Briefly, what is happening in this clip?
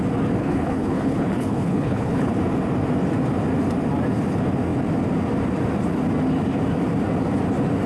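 Steady cabin noise inside an Airbus A320 on final approach, heard from a seat over the wing: the CFM56 engines running with a steady low hum under rushing airflow.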